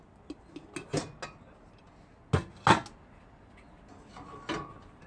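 Cookware clattering: a glass pot lid and a ladle knocking against a stainless steel stockpot, with a few light clinks, two loud knocks between two and two and a half seconds in, and a metal clank that rings briefly near the end.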